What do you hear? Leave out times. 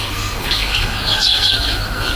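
Small birds chirping over and over in quick short notes.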